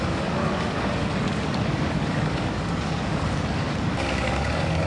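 Engines of WWII military vehicles, including M3 half-tracks, running as they drive slowly past: a steady low rumble. The sound shifts about four seconds in.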